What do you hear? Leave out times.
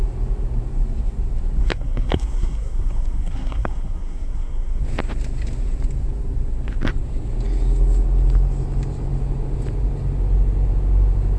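Car engine and road noise heard from inside the cabin while driving: a steady low rumble whose engine note rises and falls a little.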